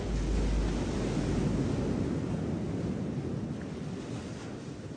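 A steady rush of surf-like ocean noise that slowly fades out, with a deep low hum dying away in the first couple of seconds.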